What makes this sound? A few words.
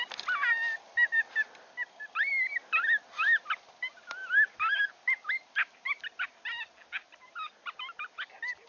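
predator call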